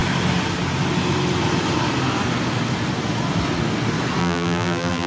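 Steady low mechanical hum over constant background noise, with no distinct events.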